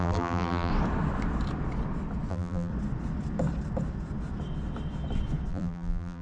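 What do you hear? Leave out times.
Screws being driven into a plastic heater-box housing: small clicks and handling knocks.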